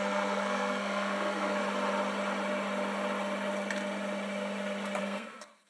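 Boxford metal lathe running with a steady hum and hiss while a parting-off tool cuts through a spinning metal bar. The sound stops about five seconds in as the lathe comes to rest.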